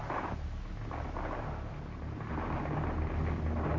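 Distant battle rumble under combat footage: a steady deep rumble with a few muffled swells, and no sharp individual shots.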